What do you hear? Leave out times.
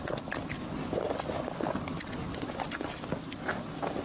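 Close-miked wet mouth sounds of someone eating soft cream-layered crepe cake: irregular smacking and clicking of lips and tongue while chewing.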